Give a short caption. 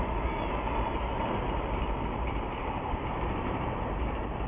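Steady rushing wind noise on the microphone as the camera moves forward along the open path.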